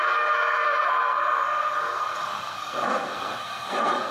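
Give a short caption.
Sound decoder (QSI Magnum) in an O-scale Santa Fe 2-10-4 steam locomotive model playing a Santa Fe steam whistle: two long blasts.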